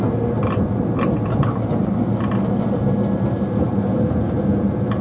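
Nagasaki Electric Tramway 3000-class streetcar running along its track, heard from inside the car: a steady low rumble with a faint even hum, broken by a few scattered sharp clicks.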